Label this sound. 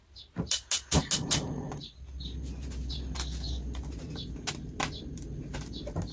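clicks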